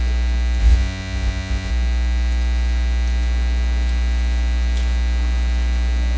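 Steady electrical mains hum with a buzzy edge, loud and unchanging.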